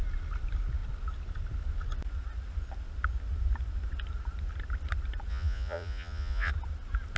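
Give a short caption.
Small waves lapping and sloshing around an action camera held at the water's surface, heard through its waterproof housing as a steady muffled low rumble with scattered small clicks and splashes of water.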